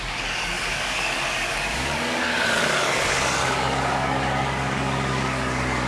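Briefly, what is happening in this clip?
Motor-vehicle engine and road noise heard from inside a moving car.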